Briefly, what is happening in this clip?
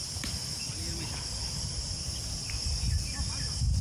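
Steady high-pitched chorus of insects.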